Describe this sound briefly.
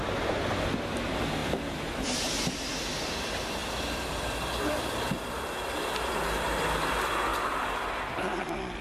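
Three coupled Class 321 electric multiple units running into the platform and slowing to a stop.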